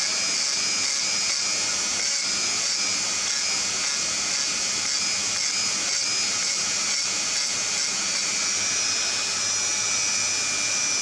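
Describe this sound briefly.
Handheld rotary engraving tool with a fine bit running at high speed, grinding into a glass tumbler with a steady high-pitched whine. Its tone shifts a few times.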